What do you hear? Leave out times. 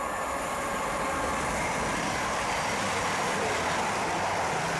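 East Midlands Railway Class 222 Meridian diesel multiple unit running past.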